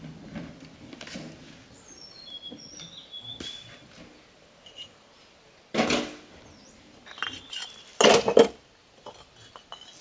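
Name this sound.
bricks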